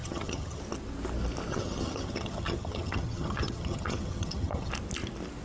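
Close-miked chewing of a mouthful of bread and salami, with many small irregular wet clicks and crunches of mouth and teeth.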